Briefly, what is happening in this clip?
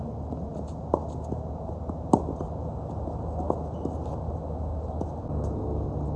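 Tennis ball struck by racket strings and bouncing on a hard court during points.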